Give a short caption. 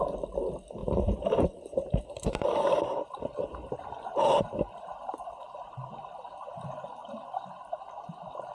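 Water heard through a submerged camera.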